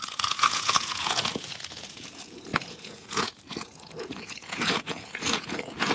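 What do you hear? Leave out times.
Close-miked crunching and chewing of a fried chicken drumstick coated in spicy cheese seasoning powder.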